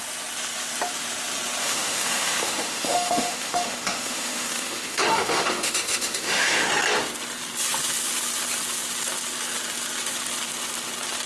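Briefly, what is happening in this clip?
Hot wok sizzling steadily while stir-fried beef is scraped out of it with a wooden spoon.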